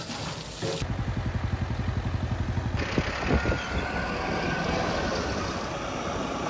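Tractor diesel engines running in quick cuts between a Mahindra Arjun Novo 605 DI and a New Holland 3630 TX, with a regular engine beat for a couple of seconds after the first cut.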